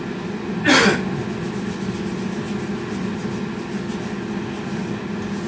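A man coughs once, short and sharp, about a second in, over a steady low background hum.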